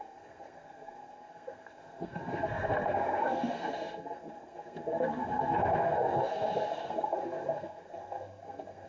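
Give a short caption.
Scuba diver breathing through a regulator underwater.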